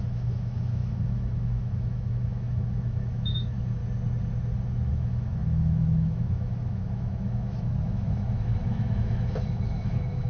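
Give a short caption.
A steady low rumble.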